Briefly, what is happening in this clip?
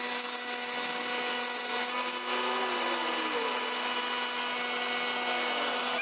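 Small pancake air compressor running with a steady motor hum, while compressed air hisses out of the hose nozzle blowing dust out of a vacuum cleaner.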